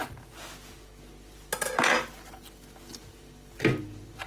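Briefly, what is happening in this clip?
A knife dividing bread dough on a wooden board, with sharp knocks of the blade and dough against the wood.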